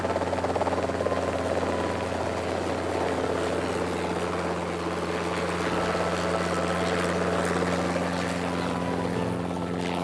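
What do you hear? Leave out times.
Small helicopter's rotor and engine running steadily as it lifts off and flies low.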